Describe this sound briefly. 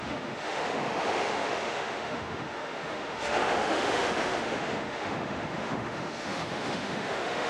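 Wind gusting over the microphone and waves slapping on choppy open water.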